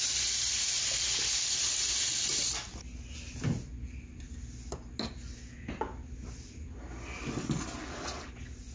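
Water from a kitchen faucet running into a sink for about three seconds, then shut off. A few light knocks and clinks follow.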